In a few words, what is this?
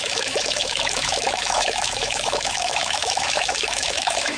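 water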